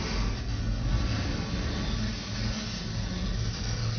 cologne, deutz mülheimer str, gebäude, visual sound festival, michael vorfeld - koeln, deutz mülheimer str, gebäude 9, visual sound festival, marcus schmickler
soundmap nrw: social ambiences/ listen to the people - in & outdoor nearfield recordings